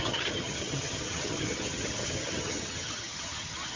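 A few sharp metal clanks of a spatula against a wok, then a steady hiss of frying in the wok over a high gas flame.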